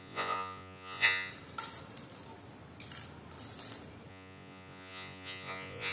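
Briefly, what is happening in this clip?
A small dog playing with a thin hard rod on a concrete floor: scattered clicks and knocks of the rod against the floor and teeth.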